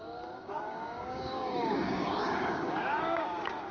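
Radio-controlled model jet making a low fly-past: a whine that rises and then falls in pitch, with a rushing noise that swells and is loudest about one and a half seconds in. A few sharp clicks and brief voices near the end.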